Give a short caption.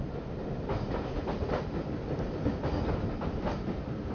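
Train rolling past, its wheels clicking over the rail joints above a steady rumble.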